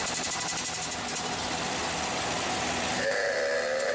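A whistle sounds about three seconds in, a held tone with a wavering pitch, over steady background noise.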